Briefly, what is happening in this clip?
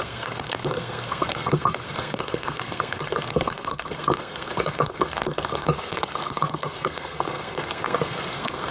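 Heavy rain: large raindrops striking close to the microphone as separate sharp taps over a steady rain hiss.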